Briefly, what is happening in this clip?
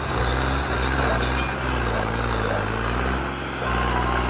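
John Deere tractor's diesel engine revving hard under load, its pitch rising and falling again and again.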